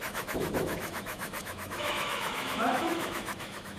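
Paintbrush rubbing on canvas in quick, even strokes, about ten a second, turning into a denser scratchy rustle about halfway through.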